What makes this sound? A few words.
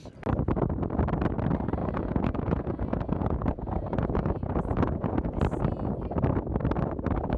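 wind noise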